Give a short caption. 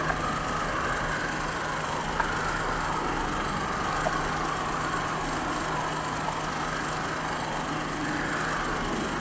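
A steady, engine-like mechanical drone: a constant low hum with several held tones above it, broken by a few faint sharp clicks.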